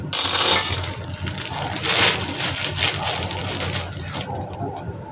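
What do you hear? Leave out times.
Peanuts roasting in a metal kadhai, stirred with a metal spatula: the nuts rattle and the spatula scrapes across the pan in several short bursts.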